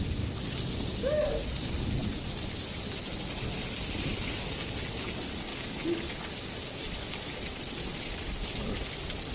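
Heavy rain falling steadily on trees and grass as an even hiss. A short pitched call stands out about a second in, with a couple of fainter ones later.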